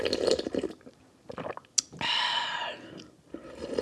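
Close-up chewing of a juicy mouthful of watermelon hwachae, wet crunching and smacking in two spells. About two seconds in there is a sharp clink, followed by a short pitched, voice-like sound.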